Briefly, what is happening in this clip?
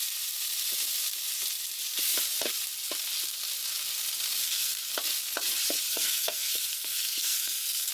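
Spice paste sizzling in an aluminium wok, with a metal ladle scraping and clicking against the pan as it is stirred.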